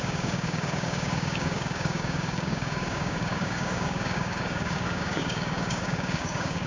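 A vehicle engine running steadily at speed, a low drone with a fast even pulse, under wind and road noise.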